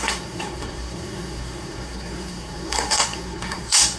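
A few light handling clicks, then near the end one sharp, loud pop: a Field One Force paintball marker with the Nucleus engine firing once, cold from a freezer test.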